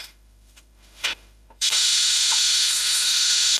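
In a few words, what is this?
welding arc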